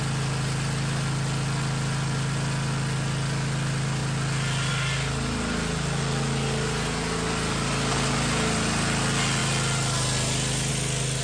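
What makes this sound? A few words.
lawn mower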